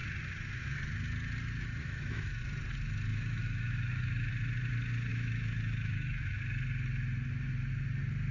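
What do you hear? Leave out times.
Can-Am ATV engine running as the quad rides along.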